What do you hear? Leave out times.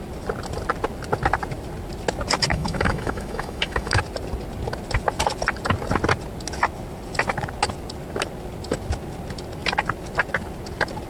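Wooden jigsaw puzzle pieces clicking and tapping as they are picked up, shuffled and set down on a cork board: many light, irregular clicks.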